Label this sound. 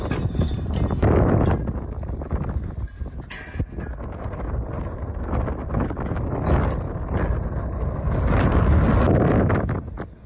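wind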